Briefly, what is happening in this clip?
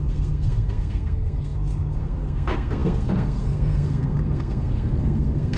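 Steady low rumble and hum inside the passenger cabin of an Italo AGV high-speed train under way.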